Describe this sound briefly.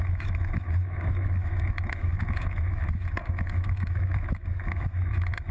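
Mountain bike ridden fast over a rough, overgrown trail, heard from a seatpost-mounted action camera: a steady low rumble of wind and vibration on the microphone, with frequent clicks and rattles from the bike and the camera mount and tall grass brushing past.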